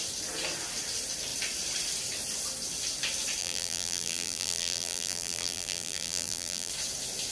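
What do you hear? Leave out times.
Shower running: a steady hiss of water spray on a tiled floor, with a few brief splashes as feet in soaked socks step on the wet tiles.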